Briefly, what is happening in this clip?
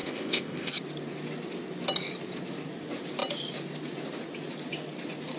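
Metal spoon clinking and scraping against a plate of rice while eating: several sharp, short clinks.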